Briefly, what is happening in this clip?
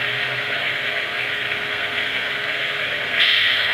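Sound system of a Broadway Limited Paragon 2 HO-scale Baldwin Centipede model diesel playing its two prime movers idling through the model's small speaker, with its air pumps running.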